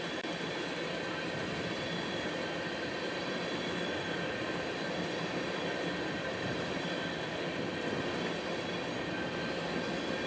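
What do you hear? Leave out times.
A string of railroad tank cars rolling past: a steady rumble of steel wheels on rail with a continuous high-pitched metallic squeal and some clickety-clack over the rail joints.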